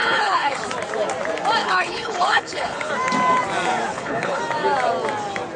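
Spectators' voices near the backstop: high-pitched calling and chatter with no clear words.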